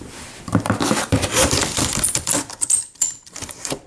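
A quick run of clicks, taps and scrapes of scissors and hands on a taped cardboard shipping box, with a few brief high squeaks in the middle.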